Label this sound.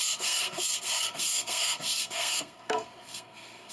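woodworking hand tool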